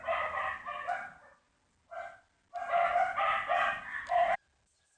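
Animal calls in quick repeated notes: one run at the start, a short call a little after two seconds, then a longer run that stops abruptly about a second before the end.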